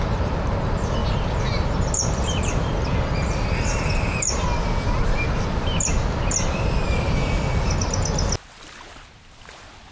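Wind buffeting the microphone as a steady low rumble, with small birds chirping and calling over it in short high notes. About eight seconds in it cuts off abruptly to a much quieter background.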